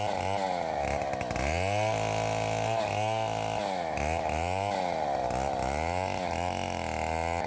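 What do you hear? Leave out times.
Stihl MS 070 two-stroke chainsaw cutting a large tree trunk under full throttle.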